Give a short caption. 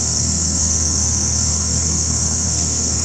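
Insects trilling in a steady, unbroken high-pitched drone, with a low hum underneath.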